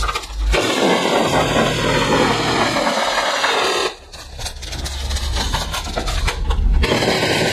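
G&G CM16 Carbine airsoft electric gun (AEG) on a 9.6 V NiMH battery firing full-auto in long strings, its motor and gearbox giving a fast mechanical buzz, played back at double speed. The firing breaks off briefly a little past halfway, then resumes.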